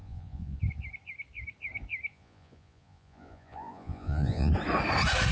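A bird gives six quick chirps over low wind rumble on the microphone. About four seconds in, the ARRMA Kraton 4S BLX's brushless motor winds up in a rising whine as the RC truck accelerates over dirt, and this becomes the loudest sound.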